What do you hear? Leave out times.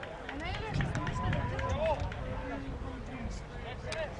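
Wind rumbling on the microphone.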